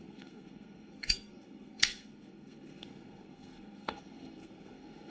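A chrome Zippo lighter being handled against its metal tin case: four short, sharp metallic clicks, the loudest about two seconds in.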